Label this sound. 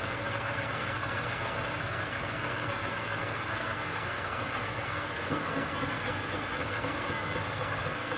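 metal lathe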